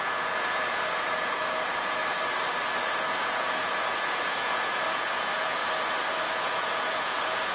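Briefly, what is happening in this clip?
Hot air gun blowing steadily, with a steady whine from its fan motor, heating a car roof's paint so that it blisters for stripping.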